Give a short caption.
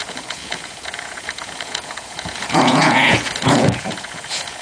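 Small dogs playing on a carpet: scratching paws and fabric rustling as a blanket is pulled and dug at.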